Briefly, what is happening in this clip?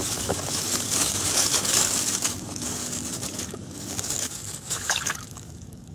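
Dry reed stems rustling and crackling, with water sloshing and trickling, as a caught perch is put into a mesh keepnet in the shallows. It comes in several bouts.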